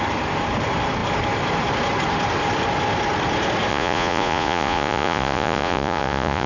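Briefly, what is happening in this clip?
Steady engine noise of idling diesel semi trucks.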